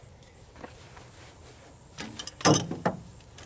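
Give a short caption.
Cordless drill running in two short bursts, backing out screws from a sheet-metal meter pedestal cover, among scattered knocks.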